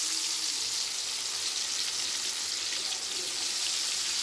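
Battered cauliflower pieces deep-frying in a kadai of hot oil: a steady, loud sizzle with fine crackling as the freshly added batter bubbles.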